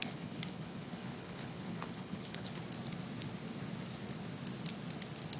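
Red oak logs burning in a wood fireplace, crackling faintly with scattered sharp pops, a few close together near the end.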